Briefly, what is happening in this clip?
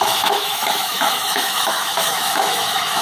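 Washed rice frying in hot oil with garlic and onion in a saucepan, a spoon stirring and scraping it against the pan in many quick uneven strokes.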